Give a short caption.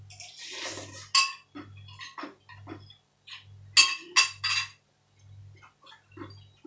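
Metal spoon clinking and scraping against a ceramic bowl while eating noodles in curry, with scattered light clicks and a few sharper clinks.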